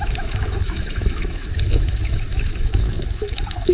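Underwater water noise: a steady low rumbling wash with faint scattered clicks and crackles.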